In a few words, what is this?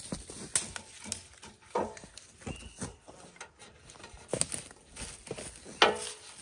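footsteps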